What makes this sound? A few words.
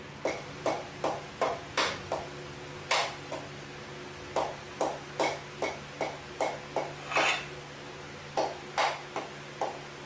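hammer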